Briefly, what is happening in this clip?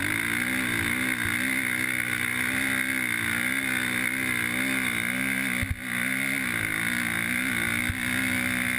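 Dirt bike engine running hard at high revs, its pitch wavering, as it climbs a sand dune.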